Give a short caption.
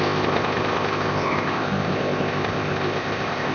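A large vehicle's engine running steadily close by: a loud, even low hum with a wash of noise over it.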